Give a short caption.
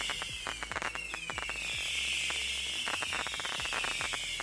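Whistle Spliffs 300-shot missile barrage firing rapid shots.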